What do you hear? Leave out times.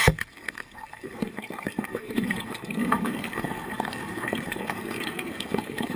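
Underwater sound of scuba breathing through a regulator: gurgling exhaled bubbles.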